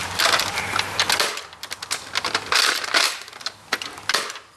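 Nerf Elite Retaliator spring-powered dart blaster fired twice, about three seconds apart. Between the shots come two clacks of the priming slide being pulled back and pushed forward.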